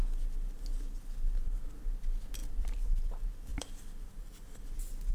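Crochet hook and acrylic yarn being worked by hand, giving a few faint ticks and rustles as a stitch is finished, over a steady low hum.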